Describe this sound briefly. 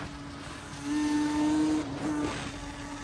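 Vehicle engine running at a steady road speed over wind and road noise.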